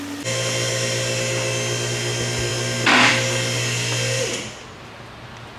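A machine motor hum starts abruptly, runs steadily for about four seconds and winds down with a slight drop in pitch. A short, loud burst of noise about two and a half seconds in is the loudest sound.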